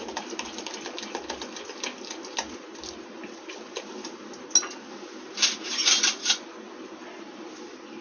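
Semolina (rava) idli batter being mixed by hand in a glass bowl with Eno fruit salt just stirred in: rapid fine wet clicks and squelches, with a louder scraping burst about five and a half seconds in.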